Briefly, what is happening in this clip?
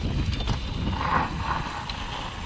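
Mountain bike ridden along a dirt and gravel trail: wind rushing over the action camera's microphone, tyres rolling over the dirt, and the bike rattling with frequent sharp knocks.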